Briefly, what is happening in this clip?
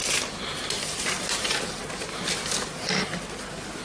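Paper voting envelopes and ballot papers being handled and counted on a table: scattered rustling and light clicks.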